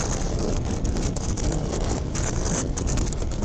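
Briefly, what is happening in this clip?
Wind buffeting the microphone over the steady running noise of a train moving at speed, loud throughout with many quick gusts.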